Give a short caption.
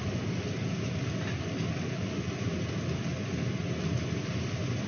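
Steady whirring hum of a kitchen range-hood exhaust fan running.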